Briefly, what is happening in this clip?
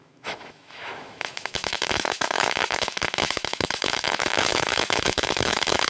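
A tapematch-linked cluster of twelve Meteorite crackling fireworks going off.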